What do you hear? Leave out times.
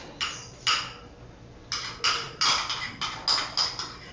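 A spoon scraping and knocking against a container of condensed milk as it is emptied into a blender jar.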